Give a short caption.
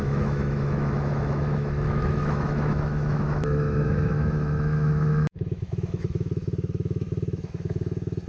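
Dirt bike engine running while ridden, its pitch rising and falling as it accelerates and changes gear.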